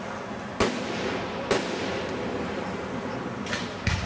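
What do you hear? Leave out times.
Fireworks going off.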